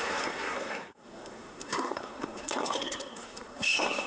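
Crowd applause fading out, cut off abruptly about a second in. Then a few sharp knocks of a tennis ball bounced on the hard court before a serve, and a short high squeak near the end.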